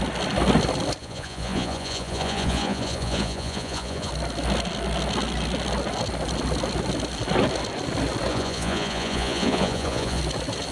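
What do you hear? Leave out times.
Wind rushing over a bicycle-mounted camera's microphone, mixed with the rattle of the bike's chain and drivetrain and tyres on asphalt, riding fast in a pack of road bikes.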